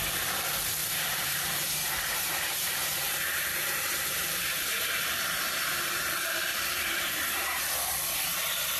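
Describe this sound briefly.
Water spraying from a pistol-grip hose nozzle onto a plastic toy truck and wet concrete.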